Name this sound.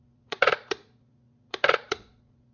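chainsaw trigger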